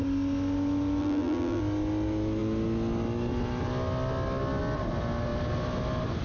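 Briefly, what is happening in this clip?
BMW R1250 GS's 1254 cc boxer-twin engine running at road speed, heard from the rider's seat through heavy wind noise on the microphone.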